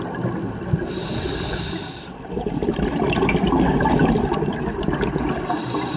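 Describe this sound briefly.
A scuba diver breathing through a regulator underwater.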